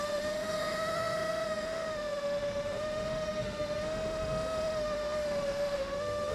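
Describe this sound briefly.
Electric motors and propellers of a 250 mm FPV racing quadcopter, heard from its onboard camera: a loud, steady buzzing whine that wavers in pitch with the throttle.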